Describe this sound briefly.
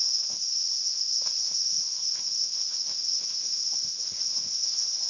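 Massed chorus of thousands of farmed crickets chirping together in a crowded rearing pen: a steady, high-pitched trill that never lets up.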